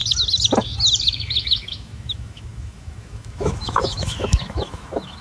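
Newly hatched chicks peeping rapidly and high-pitched, with a broody hen's short low clucks now and then. The peeping thins out in the middle and picks up again about three and a half seconds in.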